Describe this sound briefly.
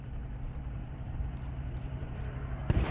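Tracked armoured vehicles' engines running steadily.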